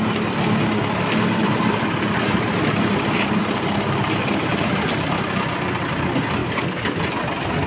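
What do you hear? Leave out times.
Indo Farm 3055 DI turbo tractor's diesel engine running under load while pulling a heavily loaded trailer, loud and steady from the driver's seat.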